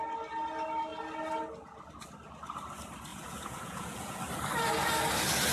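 ALCO diesel locomotive's multi-tone air horn sounding a long blast that stops a little under two seconds in. After it, the rumble of the locomotive's engine and the train's wheels grows steadily louder as it approaches, and is loudest near the end as the locomotive reaches the microphone.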